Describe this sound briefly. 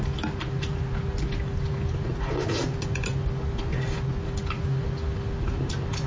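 Close-up eating sounds: a person chewing and sucking braised fish, with chopsticks clicking against a bowl and four or five short slurps, over a steady low hum.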